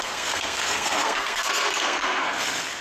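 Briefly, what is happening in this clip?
Plastic bags and crushed drink cans being handled.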